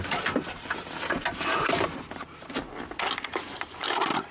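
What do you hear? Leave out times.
Hard plastic dashboard trim being handled: irregular clicks, knocks and rattles as panels and parts are moved and pushed aside by hand.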